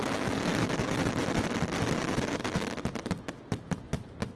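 Fireworks barrage: a dense, continuous crackle of many overlapping bangs that thins out about three seconds in to a quick string of separate sharp bangs.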